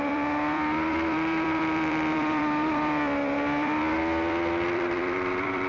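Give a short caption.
Kawasaki Ninja ZX-10R's inline-four engine running hard at high revs on track, heard from on the bike.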